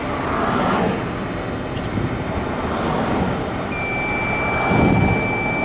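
Wind rushing over the microphone, with a stronger gust about four and a half seconds in. A single steady high-pitched tone sounds for about two seconds, starting around three and a half seconds in.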